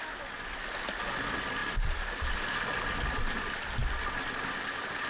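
Water pouring from pipe outlets into a concrete trout raceway: a steady splashing rush. A few dull low thumps come about one and a half to three and a half seconds in, the first the loudest.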